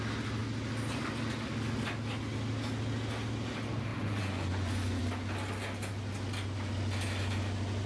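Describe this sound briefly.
Freight train of covered hopper cars rolling past: a steady low rumble of steel wheels on rail, with scattered clacks as the wheels cross the rail joints.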